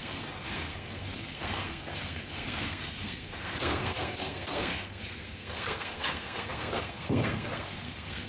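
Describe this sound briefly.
Coal being loaded onto a steamship: irregular knocks and clattering impacts over a steady low machinery hum.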